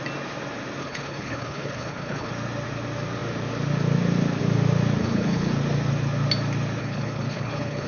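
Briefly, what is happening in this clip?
A few sharp, separate metal clinks as a cutting tool is fitted into a lathe's tool post and its clamp screws are tightened with a wrench.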